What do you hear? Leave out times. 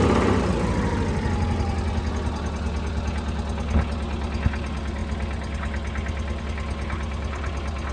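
Wheel Horse garden tractor's air-cooled engine running steadily at a fast idle.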